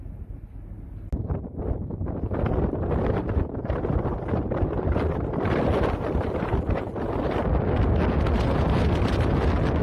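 Strong winter wind gusting and buffeting the microphone. It jumps much louder about a second in, then keeps gusting and fluttering.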